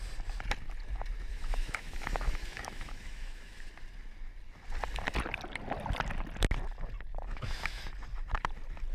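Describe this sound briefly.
Surfer paddling prone on a surfboard: hands stroking through the sea and water sloshing and splashing close to a mouth-mounted GoPro, an irregular run of splashes over a steady low rumble.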